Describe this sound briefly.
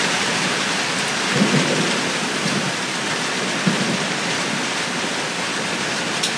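Steady rain falling.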